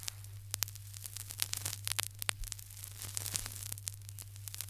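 Surface noise of a played-back acetate disc: scattered clicks and crackle over a steady low hum.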